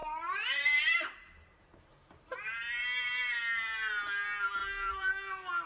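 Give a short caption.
Domestic cat yowling in two long drawn-out calls.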